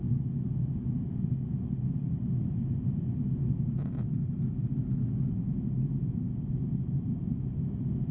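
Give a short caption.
Inside the cabin of an Airbus A340-600 climbing out after takeoff: a steady, deep rumble of its four Rolls-Royce Trent 500 engines and the rushing airflow, heard from a window seat over the wing.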